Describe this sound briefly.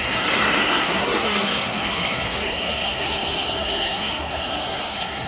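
Electric drive motors and gearbox of a battery-powered ride-on toy Jeep whining as it drives over grass, the pitch wavering.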